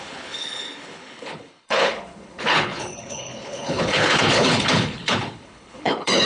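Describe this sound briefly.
Found-object percussion clattering and rattling in a dense, continuous racket of struck objects. A few scattered bangs come first.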